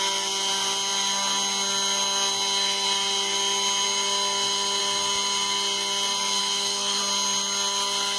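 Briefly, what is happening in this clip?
CNC router spindle running with a small end mill carving wood: a steady whine over the noise of cutting.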